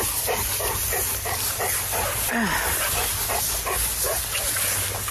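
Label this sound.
dog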